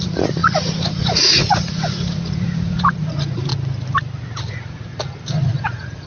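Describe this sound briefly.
Grey francolin foraging on dry soil: scattered quiet ticks and short soft notes over a steady low hum.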